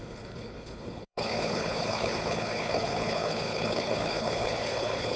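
Motorhome engine running steadily close by. Its hum jumps louder at a cut about a second in.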